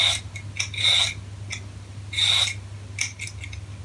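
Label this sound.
vegetable peeler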